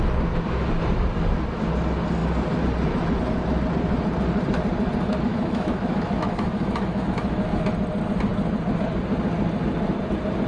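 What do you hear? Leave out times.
Railway train with a heavy engine running: a steady, unchanging drone.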